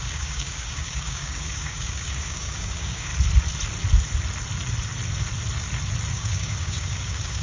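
Outdoor background noise: a steady hiss over a low, unsteady rumble, with two brief low thumps about three and three and a half seconds in.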